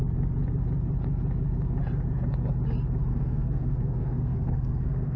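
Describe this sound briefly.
Truck engine running, heard from inside the cab as a steady low rumble.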